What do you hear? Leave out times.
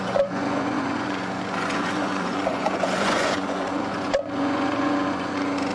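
Magimix food processor running with a steady motor hum while red cabbage is pushed down the feed tube onto the shredding blade, crunching and rasping in several spells as the pieces are shredded, with occasional sharp clicks.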